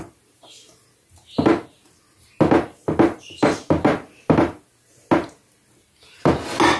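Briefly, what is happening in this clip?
A spatula scraping and tapping against loaf pans while thick, stiff batter is smoothed into them. It makes a string of short, irregular knocks and scrapes.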